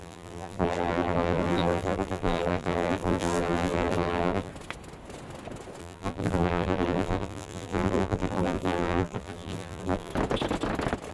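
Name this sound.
tile scraping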